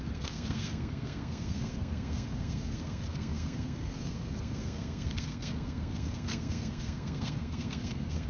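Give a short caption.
Short hissing bursts of spray onto a cast iron saw table, with a shop towel wiping the metal and sandpaper sheets being handled, over a steady low background rumble.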